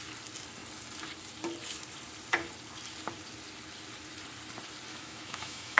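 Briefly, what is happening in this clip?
Chayote, carrots and eggplant sizzling steadily in a stainless steel skillet as they are stir-fried.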